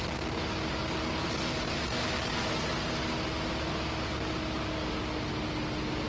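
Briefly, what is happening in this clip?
Volvo B7TL double-decker bus heard from inside its passenger deck while driving.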